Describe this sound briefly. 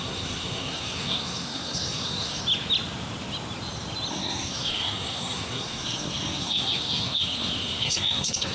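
Small birds chirping, with many short high calls and a few rapid trills coming and going, over a steady low background hiss.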